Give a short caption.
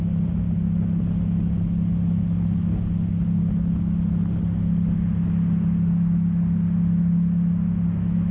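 Yamaha MT-07's 689 cc parallel-twin engine running steadily at highway cruising speed, heard from on board the motorcycle, with a steady rush of wind and wet-road spray behind it.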